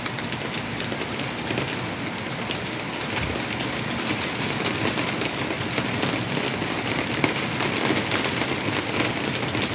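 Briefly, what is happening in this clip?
Heavy rain falling steadily, a dense hiss with many sharp individual drop hits as the rain lands and splashes on a porch railing.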